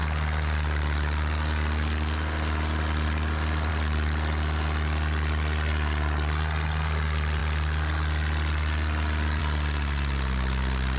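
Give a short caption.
Mahindra Arjun 555 DI tractor's diesel engine working hard under heavy load as it pulls a trolley full of soil. The engine note holds steady.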